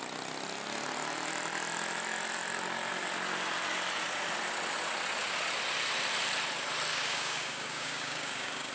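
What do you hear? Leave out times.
Busy road traffic close by: a bus, trucks and motorcycles drive past with engine and tyre noise. Motorcycle engines rise and fall in pitch as they pass, and a vehicle horn sounds briefly.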